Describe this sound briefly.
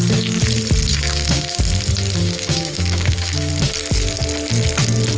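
Food frying in hot oil in a pan: a steady sizzle with scattered crackles and pops.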